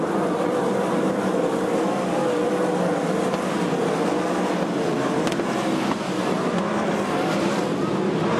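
Sprint car engines running at low speed, a steady drone that wavers slightly in pitch.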